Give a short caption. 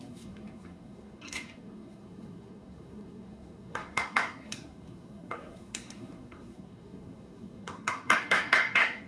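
Steel screwdriver tapping and levering the steel lock tabs over the cam timing-gear bolt heads on a Ford flathead V8, folding the tabs to lock the bolts.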